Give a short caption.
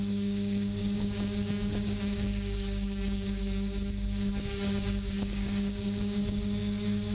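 Small quadcopter drone's propellers humming steadily, a strong low pitch with a stack of overtones.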